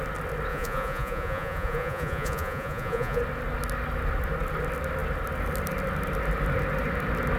my usual tune-ing into a object. this time it is some kind big metallic pipe under the bridge. aural exploring with contact mics and electromagnetic field antenna